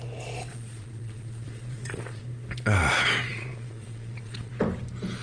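A person's short, loud voiced exhalation about two and a half seconds in, with a fainter one near the end, over a steady low electrical hum.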